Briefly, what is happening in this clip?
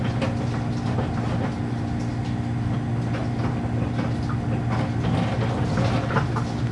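A steady low hum with scattered faint clicks and light taps over it.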